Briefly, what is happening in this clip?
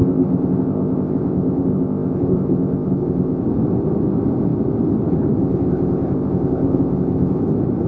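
Steady cabin noise of an Airbus A320neo in descent: a constant low rushing of airflow and engine noise heard inside the passenger cabin.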